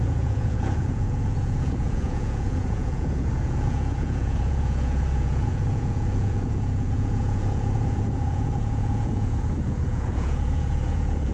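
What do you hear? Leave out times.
BMW R 1200 C motorcycle's boxer twin engine running steadily at an easy cruise, with an even engine hum throughout.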